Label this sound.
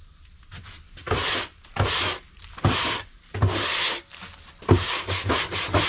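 broom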